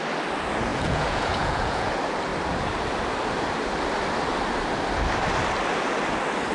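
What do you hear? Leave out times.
River water rushing steadily over a shallow rocky riffle, an even hiss of running water, with wind buffeting the microphone now and then in low puffs.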